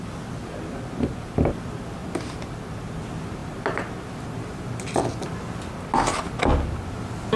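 Light knocks and taps as food containers, a small spice jar and a cardboard box are set down one by one on a wooden cutting board, about seven in all, spaced irregularly, the two loudest near the end.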